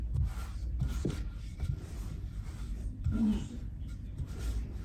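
Wooden rolling pin rolling over floured yeast dough on a countertop: faint rubbing strokes with a few soft knocks.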